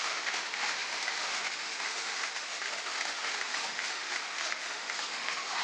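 Audience applauding steadily in an auditorium after a choir performance, with a brief whoop near the end.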